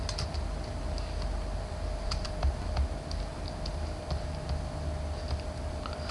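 A few faint, scattered clicks of a computer mouse and keyboard over a steady low hum.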